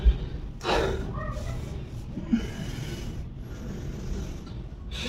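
A man breathing hard after a set of push-ups, catching his breath in a few heavy breaths spaced about two seconds apart.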